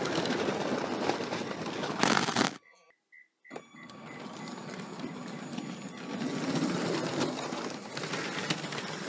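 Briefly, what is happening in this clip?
LEGO 7938 passenger train running along plastic track, heard from a camera riding on the train: a steady whirring and rattling of the Power Functions train motor and wheels.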